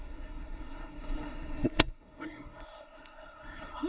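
A single sharp crack of a pitched baseball striking at home plate about halfway through, followed by voices calling out in drawn-out shouts.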